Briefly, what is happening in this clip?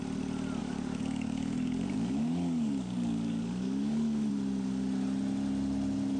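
Porsche 911 GT3 RS's flat-six engine running at low revs as the car rolls slowly by. The revs rise and fall briefly a few times.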